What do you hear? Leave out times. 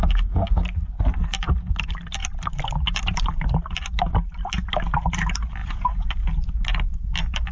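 Lake water sloshing and gurgling around a camera held half-submerged at the surface, with a constant low rumble and many small sharp splashes and clicks against the housing.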